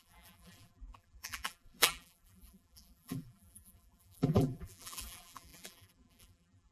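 Small clicks and taps of paint markers and paper being handled on a desk, with one louder knock a little under four and a half seconds in and a short rustle of paper just after it.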